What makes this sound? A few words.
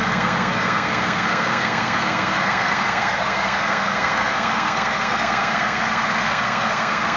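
motorcycle engine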